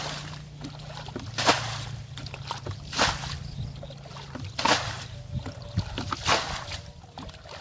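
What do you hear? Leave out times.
Water bailed out of a shallow muddy ditch with a bucket.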